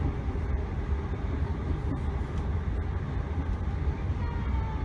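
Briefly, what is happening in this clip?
Interior of a Northern Class 321 electric multiple unit running between stations: a steady low rumble of the wheels on the track, with faint steady tones above it.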